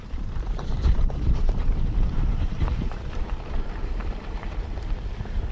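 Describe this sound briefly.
Mountain bike riding fast down a rough dirt and stone trail: tyre noise and the bike rattling over bumps, with wind rumbling on the camera microphone.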